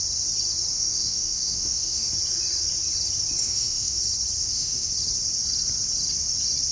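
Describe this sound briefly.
Steady, high-pitched chorus of insects.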